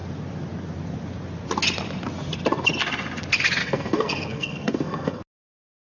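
Tennis arena ambience between points: a steady low hum, then from about two seconds in a scatter of sharp knocks and short high-pitched calls. It cuts off abruptly near the end.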